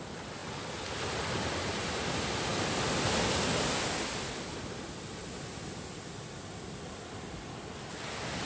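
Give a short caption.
Sea surf on a sandy beach.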